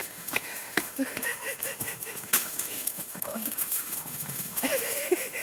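A dog whining in short pitched whimpers, more of them near the end, over scattered sharp clicks and taps.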